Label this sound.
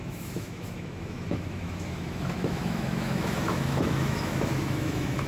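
handling clicks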